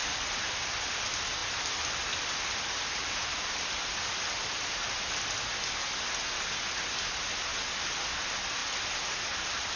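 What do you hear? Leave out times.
Steady rain falling on grass, with a few close drops ticking sharply now and then.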